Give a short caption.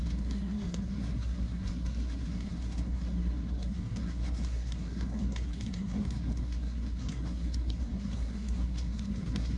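Boat engine of an aluminium fishing skiff running steadily under way, with water rushing past the hull.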